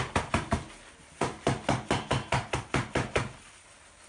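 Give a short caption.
Hand tapping rapidly on the side of a plastic flower pot to settle freshly added potting soil around the repotted monstera.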